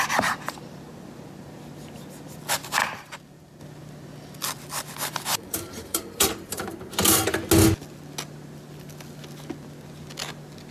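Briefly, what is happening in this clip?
Kitchen food-prep handling sounds.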